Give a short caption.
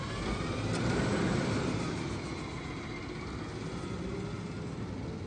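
Curotto Can front-loader garbage truck working.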